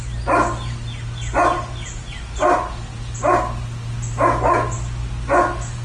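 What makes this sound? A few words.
dog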